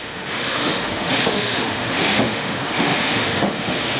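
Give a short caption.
Steam train running, heard close from the carriage.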